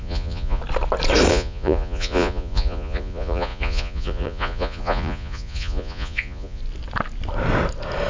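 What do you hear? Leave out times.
Close-miked eating: noodles slurped up from a bowl in repeated short slurps, with wet chewing between them.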